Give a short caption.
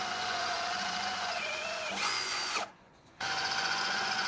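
Electric drill running in three long spells, a steady motor whine with slight shifts in pitch as it bores holes through the steel body panel of a Jeep CJ7. A sharp click comes just before the first spell.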